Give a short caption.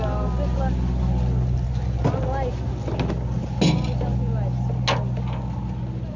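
A boat engine running steadily with a low hum, and a few sharp knocks.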